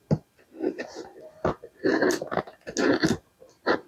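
Small scissors cutting through the packing tape and cardboard of a shipping box, a series of short, irregular crunchy snips.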